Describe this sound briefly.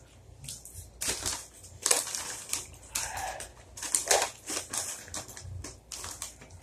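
Crunchy chips being chewed close to the microphone.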